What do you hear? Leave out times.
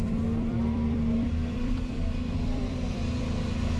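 Volvo EC220 excavator's diesel engine running steadily, heard from inside the cab while the boom and bucket work.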